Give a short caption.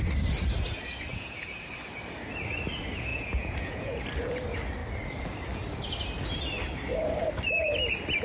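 Wild birds singing, with scattered high chirps and phrases throughout.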